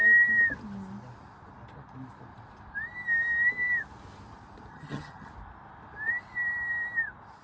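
Three long, clear whistled notes at one steady pitch, each rising in, holding and falling off, about three seconds apart.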